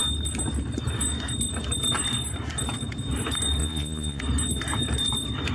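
Single-ox bullock cart rolling along a dirt track: irregular knocks and rattles from the cart and the ox's hooves over a steady low rumble.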